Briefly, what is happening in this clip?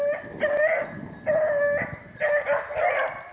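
Rabbit hounds baying on a rabbit's track.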